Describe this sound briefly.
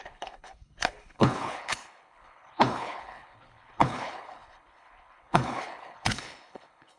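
AR-15 rifle in .300 Blackout, fitted with a suppressor, firing about a dozen single shots.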